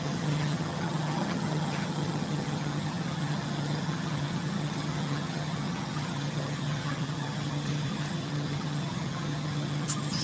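A steady low rumble of background noise, with two brief high-pitched squeaks about nine and a half seconds in.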